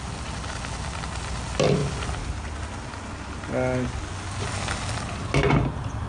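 Chicken wings and chicken livers sizzling in a frying pan as they come to a boil. A glass pan lid knocks once about one and a half seconds in and clatters onto the pan near the end.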